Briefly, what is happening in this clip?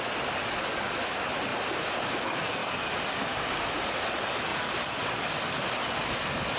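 Steady rush of river water and wind on the microphone.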